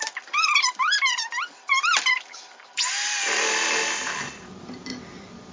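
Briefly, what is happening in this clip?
Electric hand mixer running on its lowest speed in cake batter.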